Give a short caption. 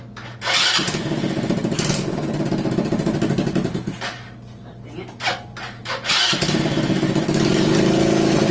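Cold start of a 125cc ATV engine after months of sitting.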